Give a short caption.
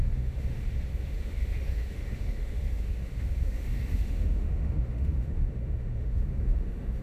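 A car driving on a mountain road.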